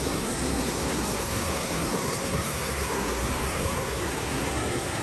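Steady rushing of water pouring over the rock cascades of the Trevi Fountain: an even, unbroken hiss with no distinct splashes.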